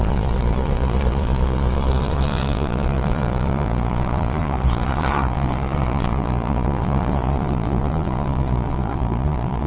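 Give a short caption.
Bucket truck's engine idling steadily.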